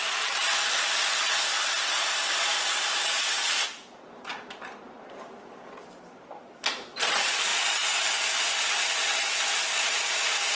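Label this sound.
power ratchet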